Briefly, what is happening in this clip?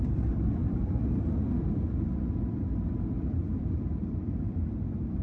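Boeing 737 MAX 8-200 heard from inside the cabin during the landing roll: a loud rumble of the engines and wheels on the runway.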